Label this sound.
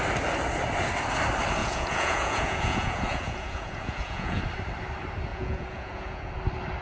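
jet engine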